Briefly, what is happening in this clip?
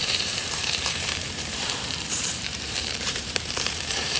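Skewered chicken neck, gizzard and liver pieces sizzling over glowing charcoal in a steady hiss. Several short, louder surges of sizzling come as ghee is brushed on and drips onto the coals.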